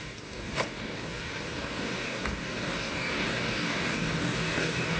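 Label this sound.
tap water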